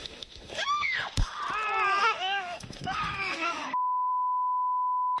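Raised, shouting voices during a scuffle, with a single sharp crack about one and a half seconds in. Near the end everything else cuts out and a steady, high censor bleep holds for about a second and a half.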